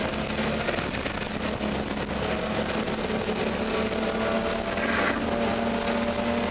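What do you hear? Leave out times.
Spec E30 BMW race car's straight-six engine heard from inside the stripped-out cabin, revs climbing and falling through the gears.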